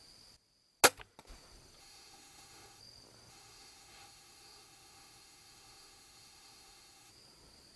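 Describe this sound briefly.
A single crossbow shot: a sharp crack.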